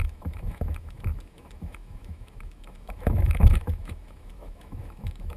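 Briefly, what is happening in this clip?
Kayak being paddled over harbour water: irregular bursts of paddle and water noise against the hull.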